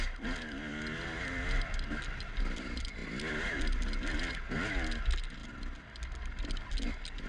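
Dirt bike engine revving up and down again and again as the rider accelerates and backs off through tight trail turns. A loose part rattles constantly near the camera, and mud on the camera makes the sound muffled and odd.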